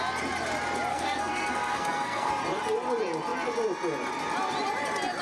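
Players and spectators on a youth football sideline shouting and cheering during a play, many voices overlapping, with one long held call through the first few seconds.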